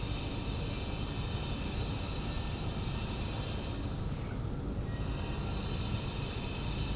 A short recording with a microphone i made.
Ústecký kraj, Severozápad, Česko, 26 November